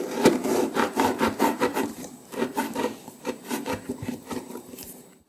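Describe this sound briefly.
Kitchen knife cutting and scraping into peeled winter melon flesh.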